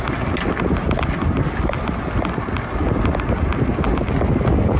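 Bicycle on the move: irregular light clicks and rattles from the bike over a steady low rumble of tyres and wind on the microphone.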